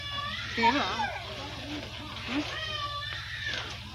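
A cat meowing twice: two long, wavering calls, the first right at the start and the second a little under three seconds in.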